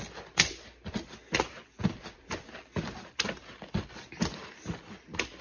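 A child doing jumping jacks on gym mats: feet landing in a steady rhythm about twice a second, with a sharper smack on every other beat, about once a second.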